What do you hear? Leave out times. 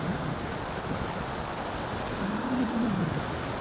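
Wind rushing over the onboard camera of a fixed-wing FPV model plane in flight, with the plane's motor and propeller droning underneath.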